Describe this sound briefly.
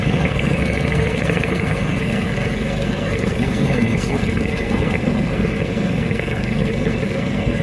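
Small boat's outboard motor running steadily at low speed.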